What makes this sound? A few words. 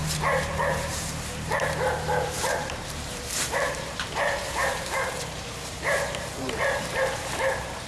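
dog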